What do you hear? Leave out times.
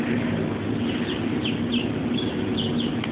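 Mallard duckling peeping: about a dozen short, high, downward-sliding peeps in small bunches, over a steady low hum.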